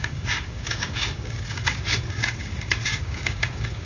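Scissors snipping through a flattened cardboard toilet-roll tube in a run of faint, short cuts, about three a second.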